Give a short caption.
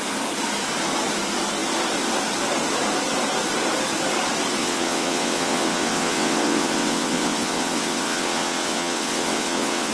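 Handheld electric hair dryer running steadily, its air blown onto the mesh of a silk-screen printing frame to dry it.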